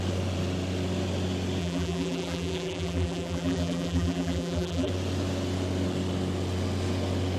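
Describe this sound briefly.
Light high-wing aircraft's piston engine and propeller droning steadily at a constant pitch, heard from inside the cabin.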